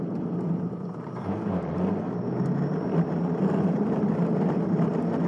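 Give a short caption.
Small car driving over a cobblestone street, heard from inside the cabin: a steady rumble of tyres on the stones under the engine, whose pitch rises and falls several times as the car changes speed.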